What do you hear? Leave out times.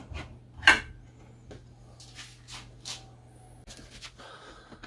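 Old Ei Melos Luxe IC radio-gramophone: several sharp clicks and knocks as the tonearm and turntable are handled.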